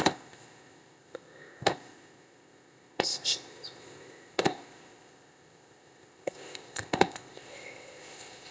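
Computer mouse buttons clicking: about a dozen sharp, short clicks, some single and some in quick pairs and triples, with quiet gaps between them.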